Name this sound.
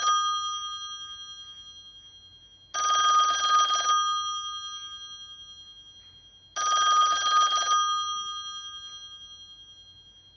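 bell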